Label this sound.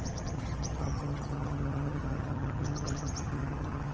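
traffic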